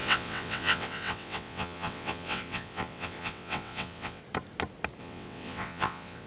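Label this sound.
can opener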